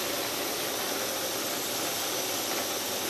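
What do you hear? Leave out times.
Loud, steady mechanical running noise.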